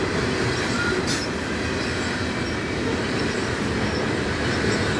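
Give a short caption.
Canadian Pacific freight train cars rolling past, with a steady rumble and the clatter of wheels on the rails.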